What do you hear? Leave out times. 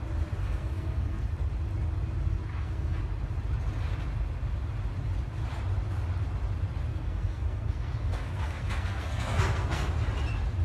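Double-stack well cars of a CSX intermodal freight train rolling past: a steady low rumble.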